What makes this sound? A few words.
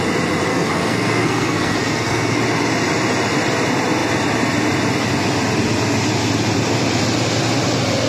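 dump truck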